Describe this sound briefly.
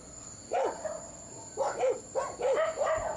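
A pack of street dogs barking loudly to drive off a lion.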